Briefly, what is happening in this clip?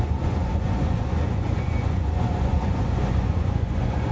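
Light high-wing airplane's piston engine and propeller running steadily, heard from inside the cabin as the plane comes in low over the runway to land.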